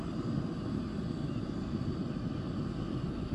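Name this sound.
camp stove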